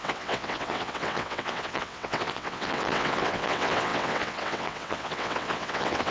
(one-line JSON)
{"title": "Ascolto il tuo cuore, città. I listen to your heart, city. Several chapters **SCROLL DOWN FOR ALL RECORDINGS** - Night on terrace storm under umbrella", "date": "2020-08-24 02:17:00", "description": "\"Night on terrace storm under umbrella\" Soundscape\nChapter VXXVII of Ascolto il tuo cuore, città, I listen to your heart, city\nMonday, August 24stth 2020. Fixed position on an internal terrace at San Salvario district Turin, five months and fourteen days after the first soundwalk (March 10th) during the night of closure by the law of all the public places due to the epidemic of COVID19.\nStart at 02:17 a.m. end at 02:36 a.m. duration of recording 18'57''.", "latitude": "45.06", "longitude": "7.69", "altitude": "245", "timezone": "Europe/Rome"}